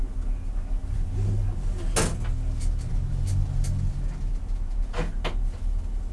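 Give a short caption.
BMW E90 330i's straight-six engine idling steadily at about 700 rpm, heard from inside the cabin.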